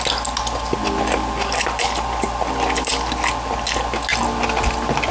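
Close-miked chewing of a mouthful of spicy noodles: soft wet mouth clicks and smacks, faint.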